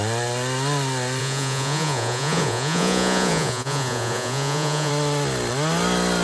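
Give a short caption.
Echo CS-590 two-stroke chainsaw cutting through a fallen tree trunk, its engine pitch rising and falling over and over as the chain bites and frees in the wood.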